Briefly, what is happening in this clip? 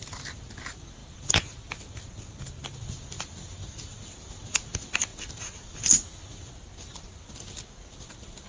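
Sharp plastic clicks and taps from small plastic makeup containers and their caps being handled over a glass bowl of slime.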